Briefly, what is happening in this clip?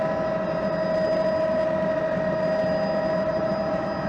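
Turbine helicopter in flight, heard from inside the cabin: a steady high whine of several tones over a dense rotor and engine rumble.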